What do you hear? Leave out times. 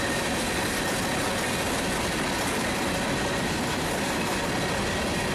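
Empty steel coal hopper cars of a freight train rolling past, a loud, steady rumble of wheels on rail with thin high squealing from the wheels running through it.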